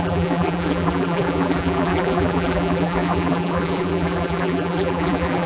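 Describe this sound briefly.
Whitewater rapids on the Nolichucky River rushing, a loud, steady, unbroken wash of water.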